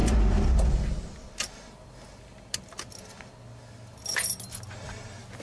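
Car engine idling, then switched off about half a second in and winding down. Afterwards a few sharp clicks and a short jangle of keys at the ignition.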